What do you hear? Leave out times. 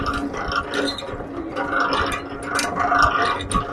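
Stainless steel centrifugal honey extractor spinning honeycomb frames: a steady mechanical whir with scattered clicks and rattles.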